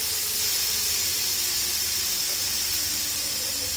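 A faint steady hiss over a low hum, with no distinct knocks or clinks.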